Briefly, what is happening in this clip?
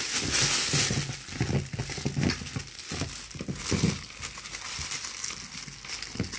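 Small pets clambering over a spiky rubber balance cushion and a fabric play tunnel: steady irregular crinkling and scratching, with soft thumps now and then.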